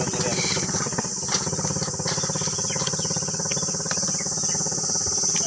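An engine running steadily with a fast, even pulse, alongside a steady high-pitched hiss.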